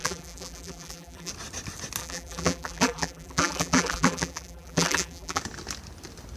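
Crinkling and crackling of a clear plastic retail package being pried and bent open by hand to free a pocket knife, in irregular bursts with sharp clicks, loudest in the middle.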